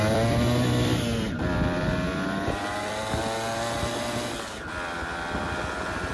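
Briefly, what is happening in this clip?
Yamaha RX135's two-stroke single-cylinder engine accelerating hard through the gears.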